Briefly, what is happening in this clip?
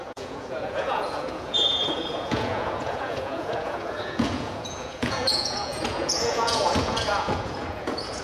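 Basketball game sounds in a large sports hall: the ball bouncing on the court, sneakers squeaking and players calling out, all echoing around the hall.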